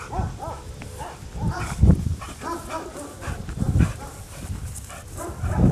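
Australian cattle dog giving a string of short, high-pitched whines and yips while heeling, with a few low thumps in between.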